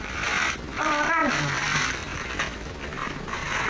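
Crumpled paper wrapping rustling and crinkling as it is handled, in several short bursts. A brief voice sound comes about a second in.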